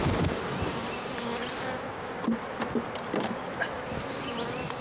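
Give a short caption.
Honeybees buzzing in a steady hum around an open hive.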